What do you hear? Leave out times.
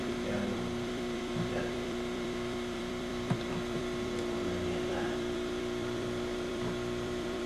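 Steady electrical mains hum, with a couple of faint clicks.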